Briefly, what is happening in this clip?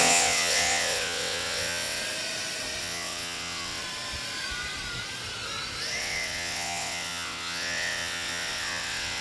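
Small toy quadcopter's electric motors and propellers whining in flight.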